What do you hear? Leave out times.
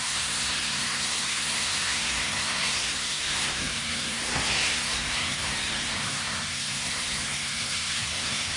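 Hot-water carpet extraction wand working across carpet: a steady rushing hiss of vacuum suction and spray, with a steady low machine hum underneath.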